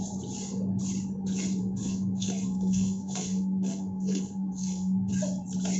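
A steel spoon stirring dry moong dal in a pan as it dry-roasts, the grains rasping and scraping against the metal in quick repeated strokes, about three a second. A steady low hum runs underneath.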